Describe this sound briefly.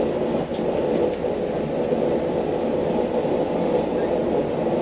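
Forge running with a steady, even roar while the tong pieces heat.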